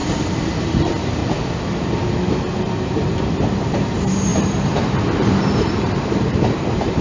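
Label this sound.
train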